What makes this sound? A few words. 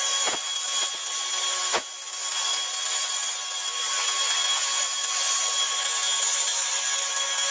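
welding arc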